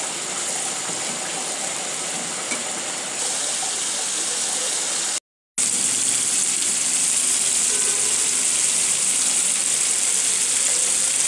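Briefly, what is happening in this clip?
Prawns in a bubbling masala sauce sizzling steadily in a frying pan while a spatula stirs them.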